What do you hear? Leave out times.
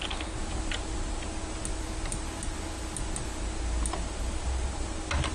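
Computer mouse clicking as curve points are placed one at a time: scattered single clicks.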